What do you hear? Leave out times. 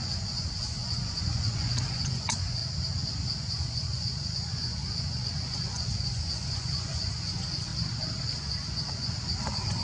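Steady, high-pitched insect chorus, a continuous trill with a fine pulse, over a low rumble. Two sharp clicks.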